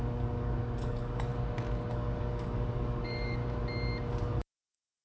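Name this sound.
UPS alarm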